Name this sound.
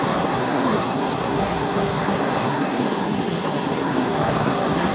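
gas torch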